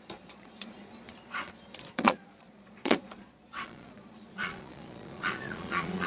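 Sharp clicks and knocks of pliers and wire cutters being handled and set down on a wooden workbench, about a dozen in all. In the last couple of seconds a low engine hum grows louder underneath.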